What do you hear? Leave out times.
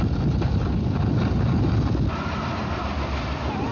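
Roller coaster train rumbling along its track at speed, with wind rushing over the microphone.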